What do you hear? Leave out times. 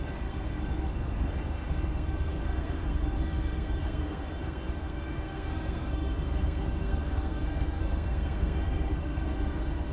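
Steady drone of a passenger ferry's engines and machinery.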